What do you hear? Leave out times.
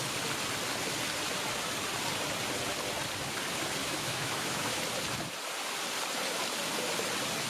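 Water cascading down the tiers of a brick fountain and splashing into its pool.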